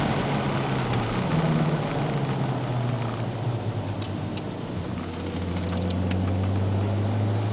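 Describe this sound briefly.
Toyota MR2 Turbo's turbocharged four-cylinder engine heard from inside the cabin while driven on track, revving up and dropping back repeatedly through the gears.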